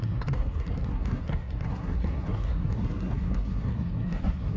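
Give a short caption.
Steady low wind rumble buffeting the action camera's microphone as a road bike is ridden uphill.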